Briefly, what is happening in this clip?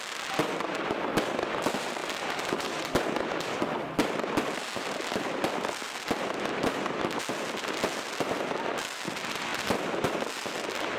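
200-shot consumer firework battery (cake) firing.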